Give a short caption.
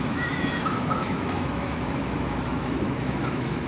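Steady outdoor rumble of vehicle and traffic noise.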